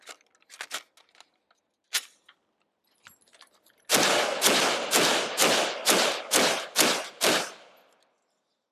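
CZ Bren 2 rifle in 7.62x39 firing unsuppressed. A few sharp clicks come first, then, about halfway in, a loud string of about ten shots at roughly three a second.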